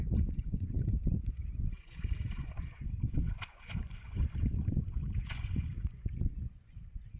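Shallow muddy water sloshing and splashing as a person wades through a flooded rice paddy, handling and planting bundles of rice seedlings. A gusty wind rumble on the microphone runs under it, with a couple of sharp clicks in the middle.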